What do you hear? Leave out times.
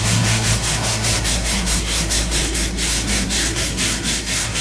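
Hand sanding on a fiberglass car body, a quick regular rhythm of back-and-forth rasping strokes.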